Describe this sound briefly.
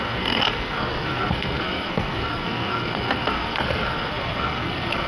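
Scattered sharp clicks and knocks of gear being handled in a fishing boat, a dozen or so spread irregularly over a steady faint hum.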